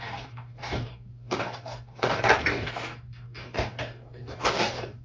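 Rummaging through hard clear plastic parts boxes: a string of about seven short rattling scrapes and clatters as the boxes and small metal multitool parts are shifted around.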